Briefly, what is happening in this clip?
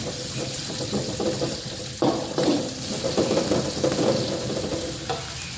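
Tempe and chilies sizzling in hot oil in a wok while a spatula stirs them, scraping and clacking against the pan again and again.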